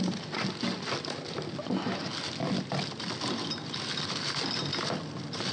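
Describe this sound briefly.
Plastic packaging crinkling and rustling as packed parts are handled in a cardboard box.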